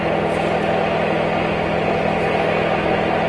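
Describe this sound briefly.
A room heater running with a steady whir and a low hum.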